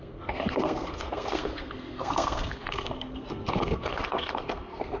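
A small fish being pulled from the water and landed in a small canoe: irregular splashes, knocks and rattles of fish, line and rod against the boat, starting about half a second in and dying down near the end.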